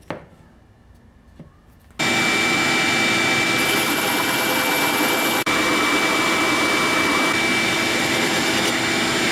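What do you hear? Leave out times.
Drill press running a large hole saw through a pine block, with a shop vacuum on the dust hose running alongside.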